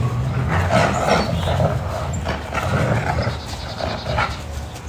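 Dogs play-growling and snarling in irregular rasping bursts while wrestling mouth to mouth in rough play; it eases off near the end.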